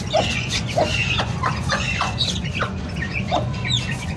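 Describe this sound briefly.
A mother hen clucking in short, low notes while her chicks peep in quick, high chirps.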